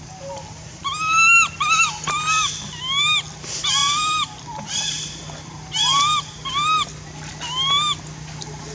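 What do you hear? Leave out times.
Baby long-tailed macaque crying in distress as an adult holds it by the tail.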